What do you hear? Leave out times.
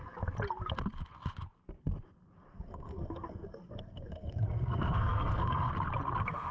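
A scuba diver's exhaled breath bubbling out of the regulator underwater.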